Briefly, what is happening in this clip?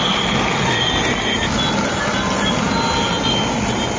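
Battery-powered toy trains running on plastic track: a steady whir of small electric motors and the rattle of plastic wheels.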